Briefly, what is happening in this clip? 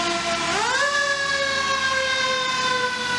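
Seagrave fire engine rumbling past.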